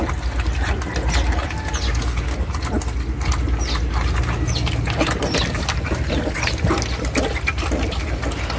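A litter of 26-day-old German shepherd × Belgian cross puppies lapping and slurping soft food from one shared bowl: many small wet smacks and clicks, irregular and overlapping.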